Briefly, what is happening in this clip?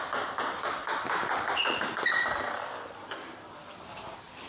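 Table tennis ball clicking off bats and bouncing on the table in a quick run of hits, starting from a fast, long side-backspin serve.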